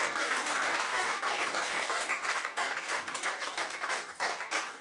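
Audience applauding: dense clapping at first, thinning to scattered single claps near the end.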